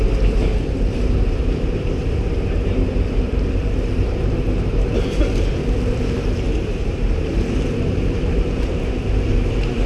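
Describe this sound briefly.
Engine of a Venetian passenger water bus running steadily under way: a continuous low drone whose pitch shifts slightly a few times as the boat changes speed, over a steady rumble.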